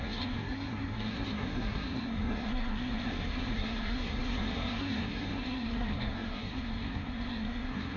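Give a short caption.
Yamaha Cygnus scooter's single-cylinder engine pulling away from a standstill.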